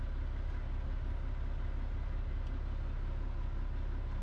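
Fire truck engine idling steadily with a deep, even rumble, heard from inside the cab.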